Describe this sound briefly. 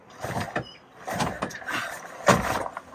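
An Allen key working the seat-mounting bolts of a Land Rover Defender 90 while the seat is handled.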